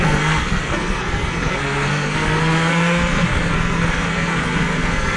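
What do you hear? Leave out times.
Ferrari SF71H Formula 1 car's 1.6-litre turbocharged V6 heard from the onboard camera.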